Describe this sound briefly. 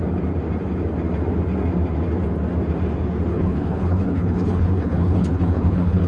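Steady low drone of the Aurora 3 sightseeing boat's engines heard on board.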